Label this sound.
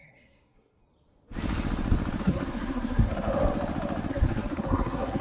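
engine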